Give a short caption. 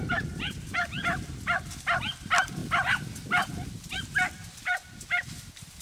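A pack of Podenco hounds yelping in fast runs of short, high-pitched cries as they give tongue on a rabbit's trail, with brief pauses. A steady low rumble runs underneath.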